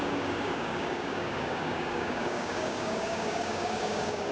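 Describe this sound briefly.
Tozai Line subway train pulling out of the underground platform.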